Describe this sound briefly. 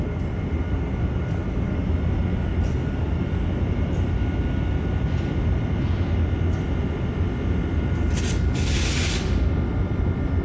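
Steady low rumble of idling trains at a station platform.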